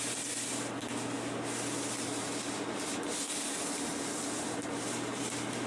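Clear application tape being slowly peeled back off a vinyl sticker, wriggled side to side: a faint papery rustle that swells and fades, with a few soft ticks.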